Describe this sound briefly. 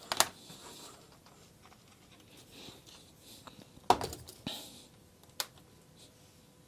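Makita cordless impact driver running in two short bursts.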